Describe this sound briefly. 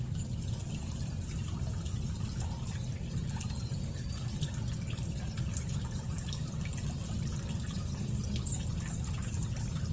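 Small solar-powered fountain pump trickling.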